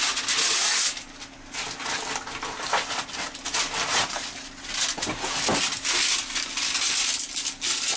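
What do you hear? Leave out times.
Baking paper rustling and crinkling as it is handled, in two longer stretches, with a few knocks from a metal baking tray. A steady low hum runs underneath.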